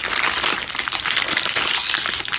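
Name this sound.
snack bag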